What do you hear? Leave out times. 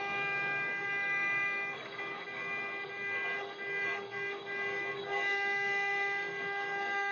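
Multi-spindle CNC router carving wooden columns: the spindles run with a steady whine, over a rough, crackling noise of the bits cutting the wood.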